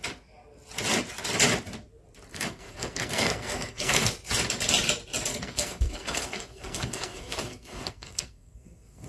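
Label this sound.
clicking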